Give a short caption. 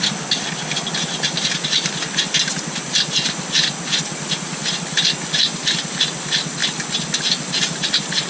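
Lug nuts being spun onto wheel studs by hand: runs of rapid, light metallic clicking and rattling as the threads turn, with short pauses between nuts.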